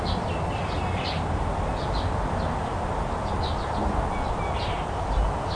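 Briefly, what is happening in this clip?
Outdoor ambience.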